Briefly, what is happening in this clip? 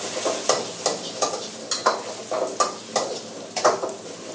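A metal utensil scraping and clanging against a steel wok as food is stir-fried and sizzles.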